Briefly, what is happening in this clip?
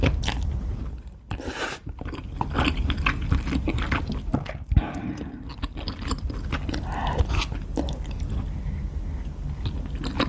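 Slurping and chewing of instant cup ramen noodles.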